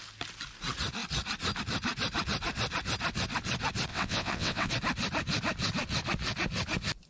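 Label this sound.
hand saw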